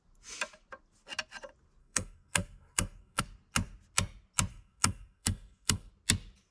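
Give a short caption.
Hammer blows on screwdrivers wedged behind the outer plate of a Cat 247's ASV track undercarriage, driving them in to pry the stuck plate off.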